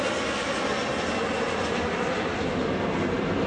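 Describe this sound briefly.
Regional airliner's engines passing close by.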